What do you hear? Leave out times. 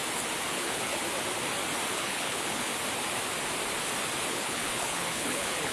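A steady, even rushing noise like running water.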